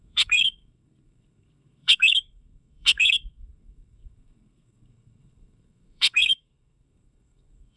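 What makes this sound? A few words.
bulbul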